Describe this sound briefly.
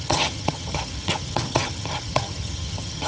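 Scattered faint, irregular clicks from someone working a computer, over quiet room tone.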